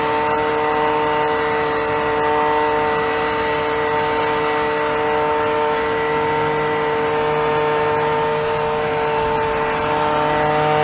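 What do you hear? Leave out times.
A motorised machine running steadily: a constant hum with several fixed pitches over a noisy drone.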